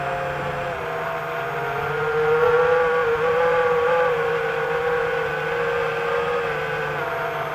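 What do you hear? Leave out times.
Small multirotor drone's electric motors and propellers whining.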